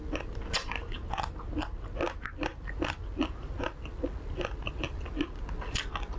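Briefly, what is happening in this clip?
Close-up chewing of a mouthful of raw, uncooked basmati rice: dense, rapid crunching and cracking of the dry grains between the teeth, going on without a break.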